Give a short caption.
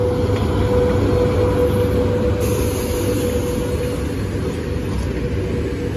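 VL80S two-section AC electric locomotive passing close by at the head of a freight train: a steady rumble of wheels on rail with a constant whine over it.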